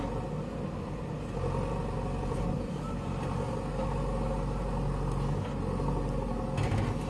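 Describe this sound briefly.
JCB 3DX backhoe loader's diesel engine running steadily under heavy load as the machine hauls itself out of deep mud with its backhoe arm.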